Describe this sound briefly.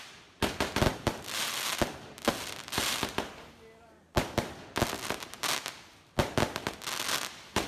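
Aerial fireworks going off in rapid, repeated bangs and cracks.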